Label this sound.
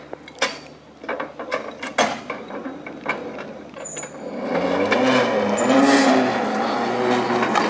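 cable logging carriage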